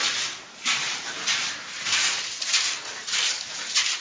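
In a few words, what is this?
footsteps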